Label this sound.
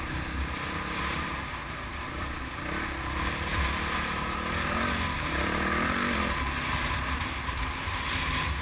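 dirt bike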